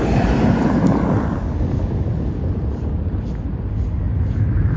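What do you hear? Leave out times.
Cars driving by on a snow-covered street.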